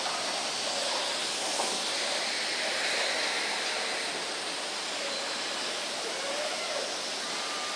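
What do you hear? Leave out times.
Car assembly plant floor ambience.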